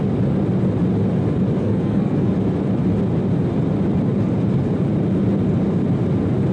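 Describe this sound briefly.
Cabin noise of an Embraer 190 airliner in its climb after takeoff, heard from a seat over the wing: its CF34 turbofan engines and the rush of air over the fuselage, steady and unchanging, with a low hum.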